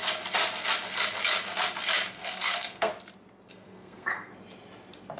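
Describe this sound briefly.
Large disposable Kirkland grinder being twisted to grind seasoning.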